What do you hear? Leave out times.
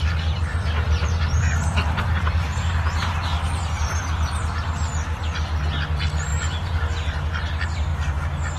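Domestic ducks (Welsh Harlequin, Ancona and Pekin) quacking on and off. A steady low rumble runs underneath and is the loudest thing.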